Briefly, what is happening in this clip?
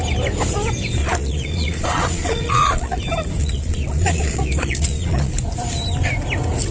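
A flock of chickens clucking and calling while pecking at feed.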